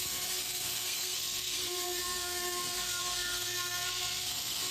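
Steady factory background noise: an even hiss with a faint hum at several steady pitches, from the ventilation and machinery of the workshop floor.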